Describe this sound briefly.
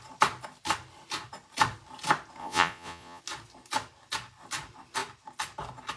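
Kitchen knife chopping fresh parsley on a bamboo cutting board.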